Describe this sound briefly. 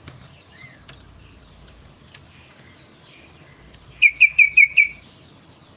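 Kaso-kaso songbird singing.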